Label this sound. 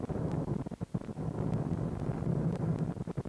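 car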